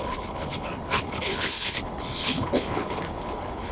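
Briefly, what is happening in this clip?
Rigid foam insulation boards rubbing, knocking and scraping against wooden floor joists as they are pressed into place and worked back out.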